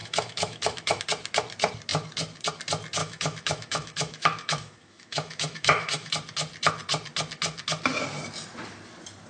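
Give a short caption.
Kitchen knife finely shredding the white part of a Japanese long onion on a hiba-wood cutting board.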